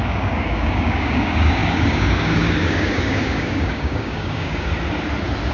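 Steady rumbling hiss of town street ambience at night, with distant vehicle noise and no single sound standing out.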